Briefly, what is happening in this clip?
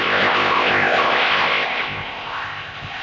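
Boeing 777-200ER airliner's jet engines on the landing roll.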